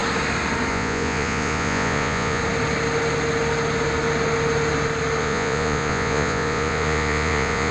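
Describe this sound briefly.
Reed A40 trailer concrete pump running steadily just after start-up.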